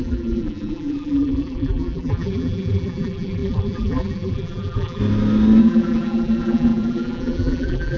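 Nissan RB26 twin-turbo straight-six of an R32 Skyline race car, heard from inside the cabin: the engine note falls as revs drop into a corner, holds lower through the turn, then rises steadily as the car accelerates out.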